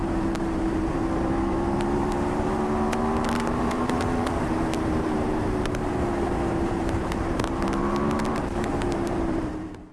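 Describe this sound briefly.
Aprilia RSV4 RR's V4 engine pulling hard at highway speed, its pitch climbing slowly in several long stretches with short dips between them as it shifts up, over the rush of wind.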